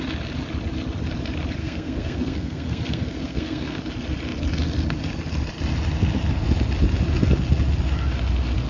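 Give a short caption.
Outdoor city ambience dominated by a steady low engine rumble.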